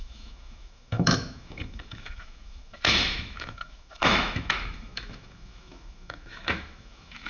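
A plastic chocolate-bar mould filled with liquid chocolate knocked down onto a wooden table, four sharp knocks at uneven intervals, the two in the middle loudest. The tapping drives air bubbles out of the tempered chocolate and settles it into the corners of the mould.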